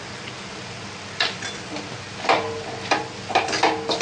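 Wooden spatula scraping and knocking against a steel kadai while stirring sautéed greens, starting about one and a half seconds in with several quick strokes. The pan rings briefly after the sharper knocks.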